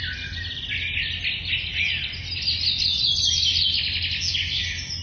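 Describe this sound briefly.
Early-morning chorus of many songbirds singing over one another, full of rapid trills and chirps, over a steady low hum.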